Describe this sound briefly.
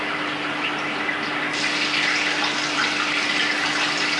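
Water circulating and splashing steadily in an aquarium, with a steady hum underneath.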